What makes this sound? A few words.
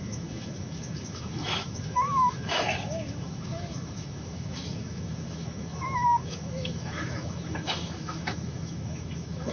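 monkey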